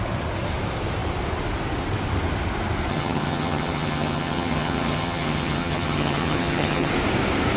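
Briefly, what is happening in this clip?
Heavy flow of a waterfall pouring over a rock ledge into a churning pool: a loud, steady rush of water.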